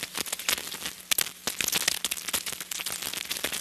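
Sheeting of a deflated inflatable bounce house rustling and crackling irregularly as it is pulled and spread out by hand.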